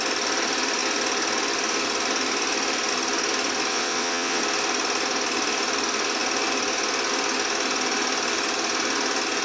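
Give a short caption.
8 mm film projector running, a steady mechanical whir that does not change.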